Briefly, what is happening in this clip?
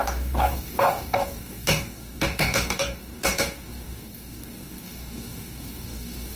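Chopped garlic frying in oil in a pot with a low, steady sizzle. A metal spoon stirs and scrapes against the pot in repeated bursts of clinks.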